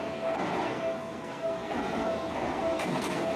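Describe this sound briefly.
Seibu 4000-series electric train pulling in alongside the platform and slowing.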